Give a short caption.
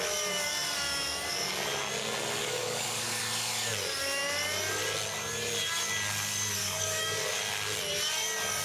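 Gaui NX4 RC helicopter with a Gaui 37SZH glow (nitro) engine and muffler, running hard with its rotor blades under load through aerobatic manoeuvres. Its pitch wavers and swoops up and down.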